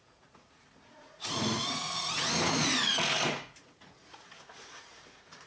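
Cordless drill driving a screw into a ceiling return-air box: the motor whines for about two seconds, climbing in pitch and loudness, then stops abruptly.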